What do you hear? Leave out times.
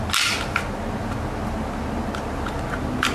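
Sharp plastic-and-metal clicks and clacks of an Army R18 gas blowback airsoft pistol's slide being worked and taken off the frame during field stripping.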